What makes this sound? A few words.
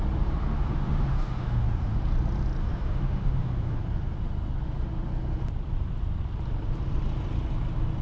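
scooter engine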